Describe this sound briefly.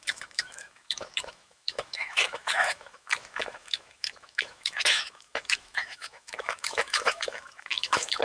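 Chewing and lip-smacking of a man eating rice with his hand, close to a clip-on microphone: runs of short, wet mouth clicks with brief pauses.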